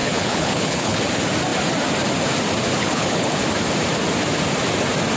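Large multi-tiered waterfall in full monsoon flow, heavy water pouring over rock ledges. It makes a steady, loud rush of falling water.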